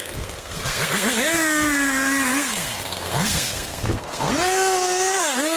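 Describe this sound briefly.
Two-stroke chainsaw revved repeatedly.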